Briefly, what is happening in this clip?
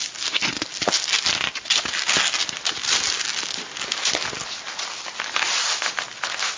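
Stiff leather rustling and crinkling close up as a velcro-backed leather pocket-flap patch is handled and pressed onto a leather shirt pocket, with irregular sharp crackles throughout.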